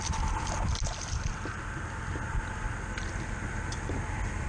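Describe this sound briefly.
Wind rumbling on the microphone and water lapping around a fishing kayak, with a few scattered sharp clicks.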